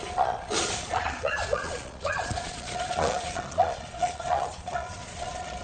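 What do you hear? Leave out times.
American Pit Bull Terrier puppy giving repeated short, high yips and barks while playing.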